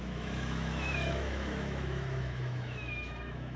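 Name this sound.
cat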